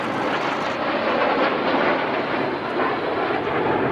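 Jet noise of a formation flypast, an Embraer KC-390 transport with its twin turbofans and two escorting fighter jets, heard as a loud, steady rushing that swells slightly as they pass.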